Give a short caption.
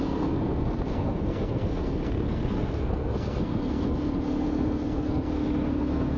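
Off-road motorcycle engine running while riding along a dirt track, heard from the rider's helmet with wind on the microphone. The engine note drops and climbs again a few times as the throttle changes.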